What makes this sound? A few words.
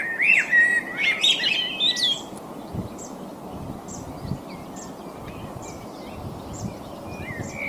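songbird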